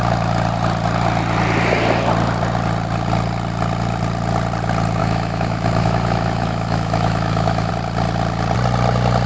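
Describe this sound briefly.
Porsche 996 Turbo's twin-turbo 3.6-litre flat-six idling steadily through an AWE Tuning aftermarket exhaust.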